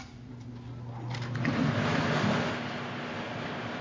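Air-blower lottery ball machine switched on: a click, then its motor hum and air rush build over about two seconds and settle into a steady whoosh.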